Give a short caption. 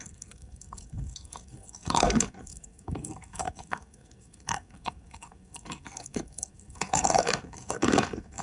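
Dry blue edible clay being bitten and chewed: a continual run of small crackling crunches. A few sharper, louder crunches stand out.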